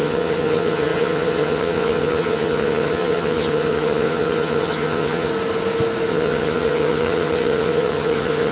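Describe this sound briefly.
Leonics Apollo SPN solar pump inverter cabinet running: a steady fan-like hum with a constant mid-pitched whine.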